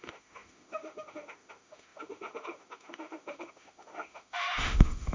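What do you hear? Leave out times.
Chickens clucking in a run of short, quick calls.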